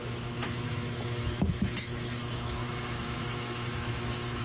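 Glass mug set down on a table: two soft knocks and a light clink about one and a half seconds in, over a steady low hum.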